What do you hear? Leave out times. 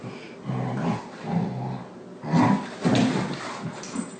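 A Labrador and a Chesapeake Bay retriever puppy play-fighting.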